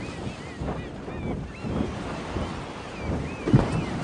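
Sea waves and wind with many short chirping bird calls, and a few dull knocks, the loudest near the end.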